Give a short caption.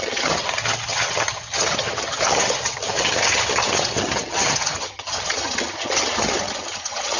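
Plastic courier mailer bag crinkling and rustling irregularly as it is opened by hand, with the clothing in its clear plastic packet being pulled out of it.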